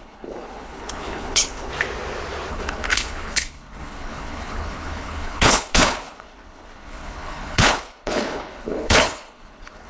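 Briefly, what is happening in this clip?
Glock 44 .22 LR pistol firing slow, deliberate single shots.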